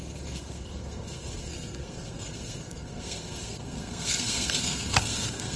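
Hands in clear plastic gloves squishing and kneading ground-meat dumpling filling in a stainless-steel bowl, with the gloves crinkling. The sound gets louder about four seconds in, and there is a sharp tap about a second later.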